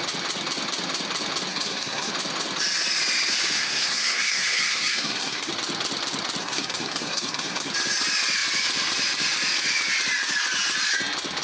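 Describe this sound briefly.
Electric jointer-planer running with its cutter block spinning while wooden boards are fed across it and planed in repeated passes.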